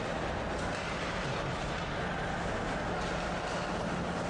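Steady din of an indoor ice hockey rink during play, with a low hum underneath and a few faint clicks.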